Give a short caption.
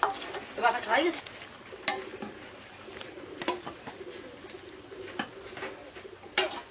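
A steel ladle stirring a simmering curry in a blackened wok, clinking and scraping against the wok and a steel bowl with many sharp knocks.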